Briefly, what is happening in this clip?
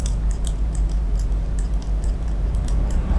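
Pair of small metal facial massage rollers on handles rolled over the skin of the face, giving scattered light metallic clicks and ticks close to the microphone, over a steady low hum.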